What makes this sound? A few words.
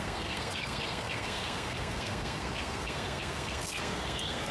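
bud caps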